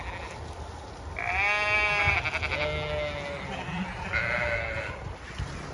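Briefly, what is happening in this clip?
Zwartbles sheep bleating in the field, about five calls in a row.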